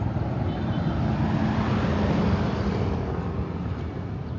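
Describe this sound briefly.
City street traffic.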